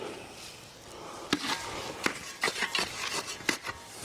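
Shovel digging and scooping dirt, with three sharp knocks of the blade and smaller scrapes and clicks between them.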